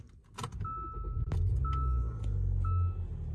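2016 Hyundai Santa Fe's 2.4-litre four-cylinder engine starting about one and a half seconds in and then idling steadily, while a dashboard warning chime beeps about once a second.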